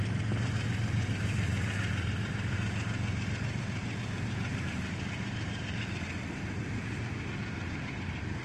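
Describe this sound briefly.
BNSF diesel-electric locomotive of a coal train passing close.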